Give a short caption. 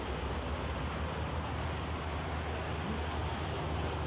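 Steady expressway traffic noise: cars, vans, buses and trucks passing at speed, with the low engine hum of heavier vehicles coming and going as they pass.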